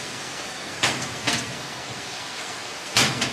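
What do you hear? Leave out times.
Steel locker shelf being fitted into the cabinet: a series of sharp metal knocks and clanks at uneven intervals.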